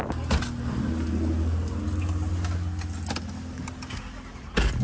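Supercharged, straight-piped BMW M3 E90 4.0-litre V8 starting with a loud burst, then settling into a steady low idle. A sharp thump comes near the end.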